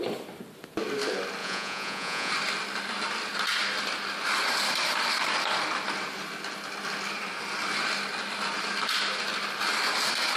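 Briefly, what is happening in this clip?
Slot cars running round a plastic slot-car track: small electric motors whining and wheels rattling along the track, swelling and fading as the cars come and go. Four sharp clacks stand out.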